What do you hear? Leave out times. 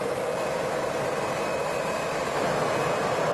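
Boeing 737-700 Business Jet's twin CFM56-7B turbofans running at taxi power: a steady jet roar.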